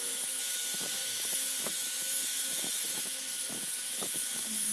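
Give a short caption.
Tecnico electric drill spinning a wire brush against a motorcycle cylinder head and cylinder barrel, scrubbing off caked carbon, with a steady high whine and scratchy chatter of wire on metal.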